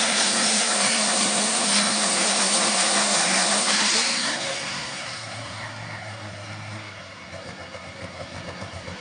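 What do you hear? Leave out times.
Case IH MX255 pro stock pulling tractor's turbocharged diesel engine revving up on the sled.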